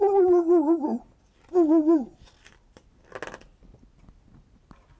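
A man's voice imitating a dog howling: two high, warbling calls, the first about a second long and the second shorter, followed a second later by a short, fainter hiss-like breath.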